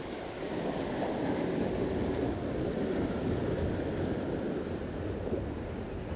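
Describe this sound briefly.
Ocean surf breaking and washing over jetty rocks, with wind buffeting the microphone.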